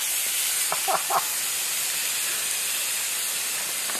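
Steady hiss of food cooking over a campfire, with three short clicks about a second in.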